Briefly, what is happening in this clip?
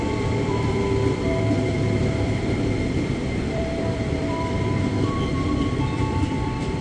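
JR 205 series electric commuter train pulling into the platform and slowing as it passes, with continuous rumble from its wheels and motors on the rails.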